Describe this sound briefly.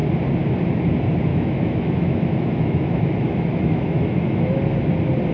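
Steady airliner cabin noise in cruise flight: the even, deep hum of engines and airflow heard from a passenger seat, unchanging throughout.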